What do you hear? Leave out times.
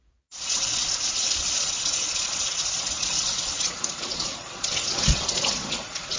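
Kitchen faucet running steadily into a stainless steel sink as green bell peppers are rinsed under the stream, starting after a brief silence. A few dull thumps come through the running water.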